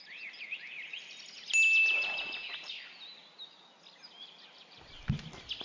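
Small birds chirping, a busy stream of short quick chirps. A clear ringing tone starts sharply about two seconds in, the loudest sound here, and fades over a second. A single low knock comes near the end.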